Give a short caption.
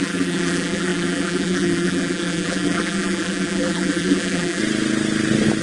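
Small single-cylinder gasoline engine running at a steady speed, an even drone that holds the same pitch throughout.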